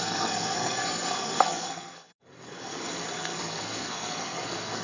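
Whole spices dry-roasting in a small aluminium pan shaken over a low gas flame: a steady hiss with the spices rattling in the pan. The sound drops out for a moment about halfway through.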